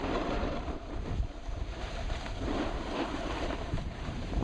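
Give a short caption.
Wind buffeting the microphone over the steady scraping hiss of a snowboard sliding and carving on packed snow during a run down the slope.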